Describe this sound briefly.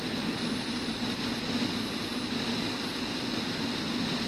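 Steady drone of an RV-10's piston engine and propeller with rushing airflow, as the light plane descends on final approach and flares over the runway.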